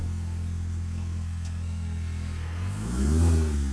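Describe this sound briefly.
Small hatchback's engine being revved.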